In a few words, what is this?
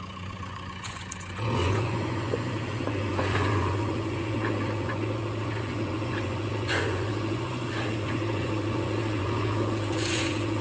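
backhoe loader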